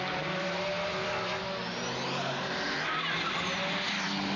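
Drift car's engine running at high revs with tyres squealing as it slides past sideways. A high whine rises and then falls about three seconds in.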